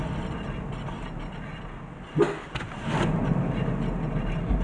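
A VW Golf Plus rear wheel spinning freely by hand, its wheel bearing giving a steady low rumble that fades as the wheel slows. About two and a half seconds in there is a knock, and the rumble grows again. This is the rougher-running side: the mechanic takes it for a worn rear-left wheel bearing.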